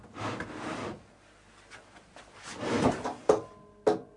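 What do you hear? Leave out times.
A loose wooden worktop board being lifted and slid across a plywood workbench cabinet: wood scraping and rubbing on wood.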